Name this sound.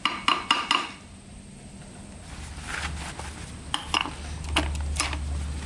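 hammer, cordless drill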